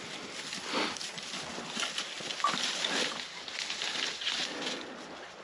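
Brittany bird dog hunting through dry grass and brush for a downed quail: scattered rustling and crackling of the cover, with short sniffing sounds.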